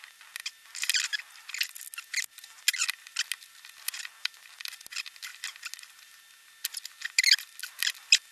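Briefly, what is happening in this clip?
Irregular small plastic clicks, snaps and taps of a mobile phone being taken apart by hand: housing clips prying loose, a small screwdriver working, and parts set down on a silicone mat. The clicks come in bursts.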